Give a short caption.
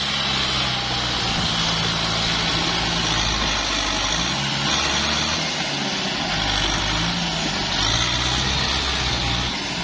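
Kubota tractor's diesel engine running under load, its speed rising and falling again and again, over the wash of mud and water churned by the wheels and dozer blade.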